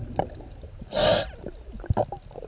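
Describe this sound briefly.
Scuba diver breathing through a regulator underwater.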